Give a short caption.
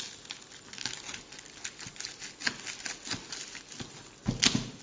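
Black plastic wrapping being torn and crumpled off a cardboard parcel by hand: irregular crinkling with sharper ripping sounds now and then.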